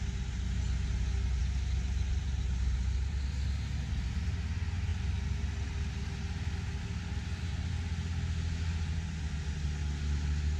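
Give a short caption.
John Deere 8000 series diesel tractors running on a silage pile while pushing and packing chopped corn. The engines run steadily.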